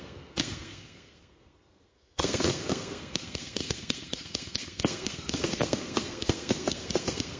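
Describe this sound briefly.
100-shot firework cake firing.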